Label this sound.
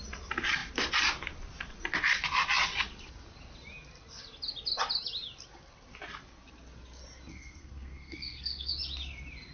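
dough handling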